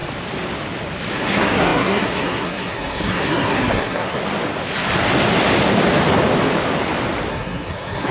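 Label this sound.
ocean waves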